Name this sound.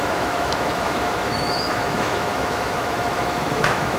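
machine hum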